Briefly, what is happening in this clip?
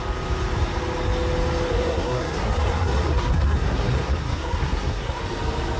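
Piston engines of Curtiss P-40 Warhawk and P-36 Hawk warbird fighters running, a deep rumble with several steady engine tones that slowly shift in pitch.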